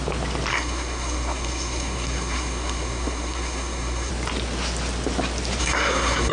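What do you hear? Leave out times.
Close-miked mouth sounds of sipping and swallowing a fizzy drink from an aluminium can.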